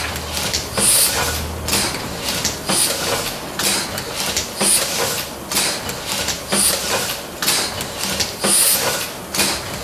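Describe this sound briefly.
Letterpress platen printing press running, its platen, gripper mechanism and ink rollers clacking in a steady repeating cycle.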